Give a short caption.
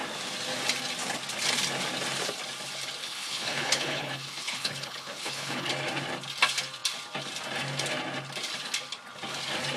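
Small electric cement mixer running, with a steady motor hum under a continuous gritty rattle of concrete and gravel tumbling in the turning drum, as the drum is tilted and the mix pours out.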